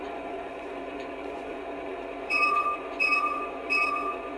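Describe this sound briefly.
Phoenix P5 sound board in an LGB G-scale Amtrak Genesis model locomotive, playing a diesel engine idling through its small speaker.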